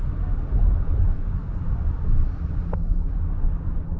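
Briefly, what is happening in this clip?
Low, uneven rumble of a car driving along a city street: engine and road noise from the car's own running, with traffic around it.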